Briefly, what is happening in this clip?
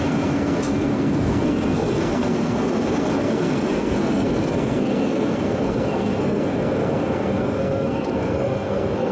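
Historic 1916 Bernina Railway electric locomotive BB 81 and its wooden coaches passing at close range on street track: loud, steady rolling noise of wheels on rails with a whine running through it, easing slightly as the train moves away.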